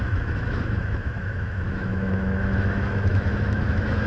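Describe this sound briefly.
Nissan Pulsar GTI-R's turbocharged SR20DET four-cylinder engine pulling along the road, its note climbing under acceleration several times and dropping back, over steady wind and road noise on the outside-mounted camera.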